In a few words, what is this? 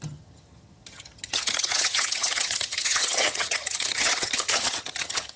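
card pack wrapper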